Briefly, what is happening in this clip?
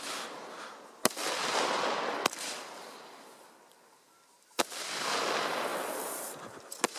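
Multi-shot fireworks battery (cake) firing in the open.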